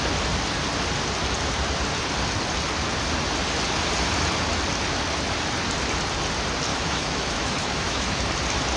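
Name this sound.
rain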